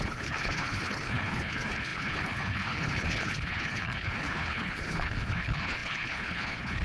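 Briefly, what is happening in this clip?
Mountain bike descending a dry, loose dirt trail: a steady rush of tyres rolling over dirt and stones, with many small rattles and knocks from the bike and wind noise on the handlebar-mounted camera.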